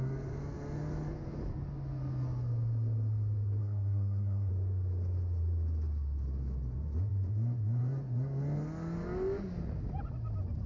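Honda-powered off-road buggy's engine heard from inside the open cab. Its note sinks slowly as it eases off, then climbs in several quick surges as it accelerates, and falls away near the end.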